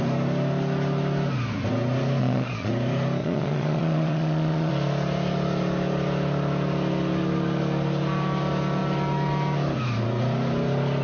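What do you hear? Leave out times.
Heavy truck's diesel engine held at high revs during a burnout with the rear tyres spinning in smoke. The revs dip briefly and pick back up again and again.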